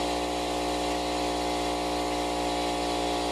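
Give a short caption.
Electric piston air compressor (a ZV-0.25/0.12) running steadily under load.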